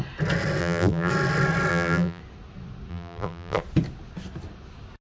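Cricut cutting machine's motors running for about two seconds as it moves the loaded cutting mat, with a short break after the first burst. A few light clicks follow, and the sound cuts off abruptly near the end.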